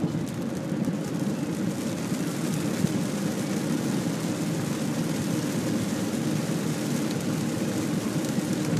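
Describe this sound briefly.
Heavy rain falling on a moving car and its windscreen, mixed with the steady hiss and rumble of tyres on a wet road, heard from inside the cabin.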